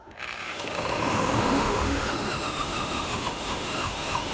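Metabo/Hitachi D10VH2 7-amp corded drill starting up and boring a 3/4-inch installer's bit into a block of wood. The motor whine climbs quickly as it spins up, then wavers down and back up in pitch as the bit loads up in the cut.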